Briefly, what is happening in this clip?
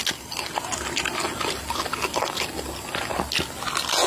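A person chewing a mouthful of crisp lettuce leaf: irregular crunches and wet mouth sounds.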